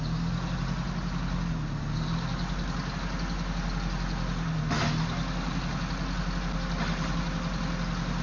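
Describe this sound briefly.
Two-wheel-drive tractor engine running steadily at a low, even pitch, with a few sharp knocks.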